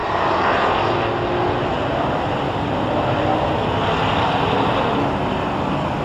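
A field of dirt-track stock car engines running together at caution pace, heard as a steady drone of many engines with faint pitches that drift up and down.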